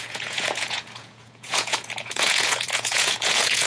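Packing material in a cardboard box crinkling and rustling as it is handled and pulled out, with a short lull about a second in, then louder, denser crinkling through the second half.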